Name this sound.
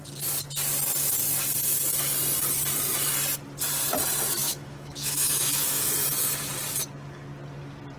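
aerosol spray can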